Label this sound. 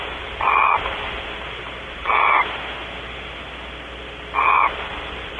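animal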